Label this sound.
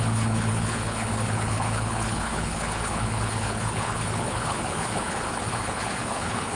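vehicle engine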